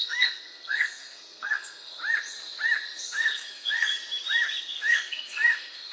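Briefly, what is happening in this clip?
Tropical forest birdsong.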